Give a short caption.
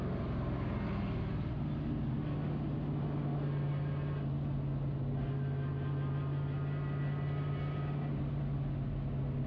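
Race truck's engine running at a steady, almost unchanging pitch, heard from inside the cab.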